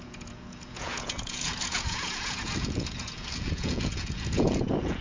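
Electric trolling motor humming steadily, cutting off about half a second in. Irregular rushing and rumbling noise follows and grows, loudest around three and a half to four and a half seconds in.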